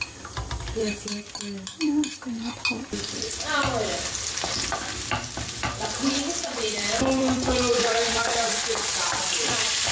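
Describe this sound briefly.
Wooden spoon clicking and scraping in a nonstick frying pan.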